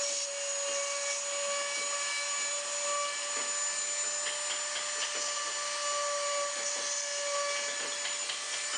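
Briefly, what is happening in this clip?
A small high-speed rotary carving tool with a burr grinds the wood with a steady high whine.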